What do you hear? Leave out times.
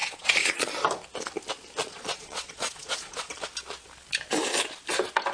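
Close-miked eating: biting into and tearing braised spicy lamb ribs off the bone with the teeth, with irregular chewing, smacking and crunching sounds.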